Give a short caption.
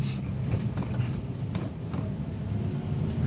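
Car driving, heard from inside the cabin: a steady low engine and road rumble with a few light clicks.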